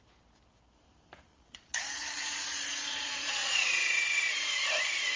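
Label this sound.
rotary tool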